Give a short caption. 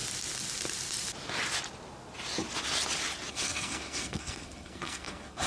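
Sturgeon kebabs on metal skewers sizzling over charcoal embers.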